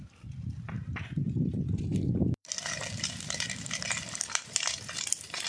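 Wind buffeting the microphone in a gusting low rumble for about three seconds. Then a sudden cut to the crackling of dry leaves and undergrowth burning in a ground fire.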